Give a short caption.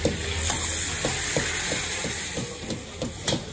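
Metal ladle stirring chicken karahi in a black karahi wok over high heat.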